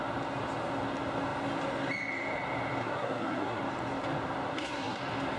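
Steady din of an ice hockey arena during play: an even wash of noise with a low hum under it, and a brief high tone a little over one and a half seconds in.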